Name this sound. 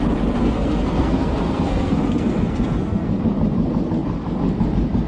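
boat engine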